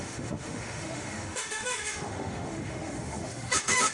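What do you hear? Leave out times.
Vehicle horn tooting in short blasts.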